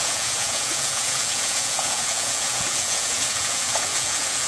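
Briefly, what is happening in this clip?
Steady rushing hiss of water, such as rain or running water.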